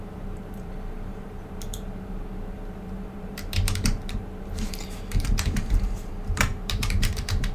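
Typing on a computer keyboard: a quick, uneven run of keystrokes that starts about three and a half seconds in, over a low steady hum.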